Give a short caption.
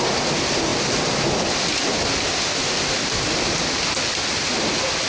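Steady rain hissing.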